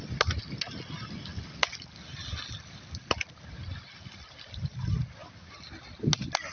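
A bamboo pole beaten against shallow floodwater to drive fish toward a trap: a series of sharp slaps and splashes, two in quick succession near the end, over the slosh of wading through water.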